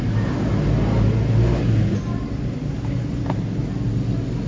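Hands handling a baitcasting reel and its cardboard box, a light rustle of packaging with two sharp clicks near the end. A steady low hum underlies it all.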